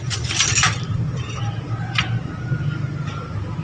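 A few light clicks and taps from handling the oil funnel and dipstick at an engine's oil filler, with one sharper click a little over one and a half seconds in.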